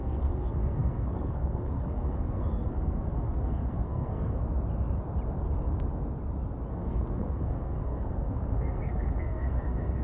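Steady low outdoor rumble with faint bird chirps, and a short falling trill from a songbird near the end.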